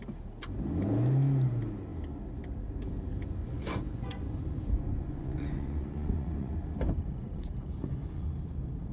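Car engine and road noise heard from inside the cabin while driving. About half a second in, the engine note rises and then falls back as the car picks up speed, and a few sharp clicks or knocks come later.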